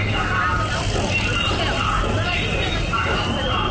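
Street ambience: passers-by, including young children, talking close by over a steady low hum of street noise.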